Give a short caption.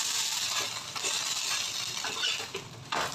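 A rice-flour paratha frying in ghee on a flat tawa, sizzling in long stretches, while a steel spatula presses it and scrapes and clicks against the griddle.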